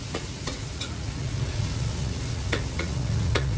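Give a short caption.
Chicken pieces sizzling in oil in a steel wok, with the metal spatula clicking and scraping against the wok as it is stirred.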